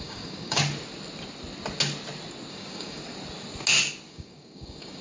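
A laptop hard drive in its metal cage being shifted and adjusted in the plastic drive bay: three short clicks and scrapes over about three seconds, the last the loudest.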